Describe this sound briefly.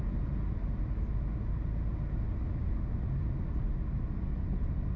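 Steady low rumble of a car driving along a road: tyre and road noise with engine hum.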